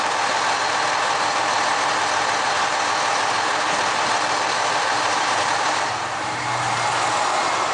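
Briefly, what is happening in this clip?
Diesel railcar pulling into the station.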